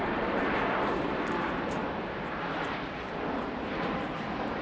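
A Boeing 747-8's four GEnx turbofans climbing out after takeoff. It is a loud, continuous jet roar with a slowly swirling, phasing tone as the aircraft passes close by, loudest about a second in.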